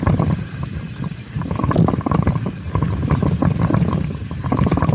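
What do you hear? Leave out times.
Chromag Rootdown steel hardtail mountain bike ridden down a dirt singletrack: steady tyre noise over the dirt, with frequent irregular knocks and rattles from the bike over bumps, and wind rush on the microphone.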